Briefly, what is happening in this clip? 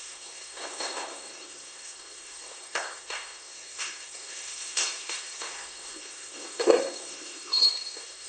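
Chopped onion and green chillies tipped into hot oil in a steel kadai.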